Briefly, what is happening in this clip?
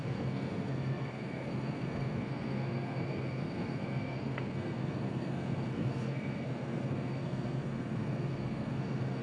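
Steady cabin noise inside an American Airlines MD-80 (Super 80) jetliner on its descent: the rush of airflow and the rear-mounted Pratt & Whitney JT8D turbofans, with a low hum and a steady high whine.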